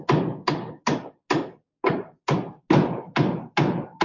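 Hammer blows on corrugated zinc roofing sheets, a steady run of about two and a half strikes a second, each ringing briefly in the metal: nails being driven to fix the roof sheets to the timber frame.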